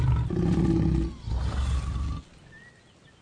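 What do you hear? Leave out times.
Lions growling during mating.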